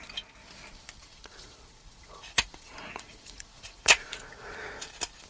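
A hobby knife blade shaving leftover sprue nubs off a hard plastic RC car chassis: short soft scraping strokes, with two sharp clicks about two and three and a half seconds in.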